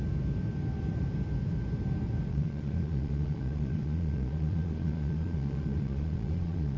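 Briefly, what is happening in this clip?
Steady cabin noise of a Boeing 777 airliner.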